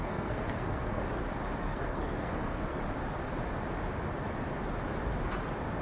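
Steady low rushing outdoor noise with a faint, steady high insect trilling above it.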